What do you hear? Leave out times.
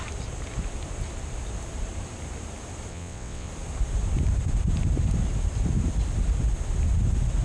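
Wind buffeting the microphone.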